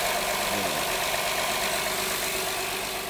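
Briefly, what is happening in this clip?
Honda 3.5-litre VTEC V6 idling steadily with the hood open, shortly after a cold start.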